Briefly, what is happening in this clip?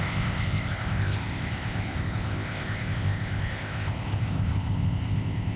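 Gas pressure washer engine running steadily. A foam cannon's spray hisses in four stretches as the trigger is squeezed.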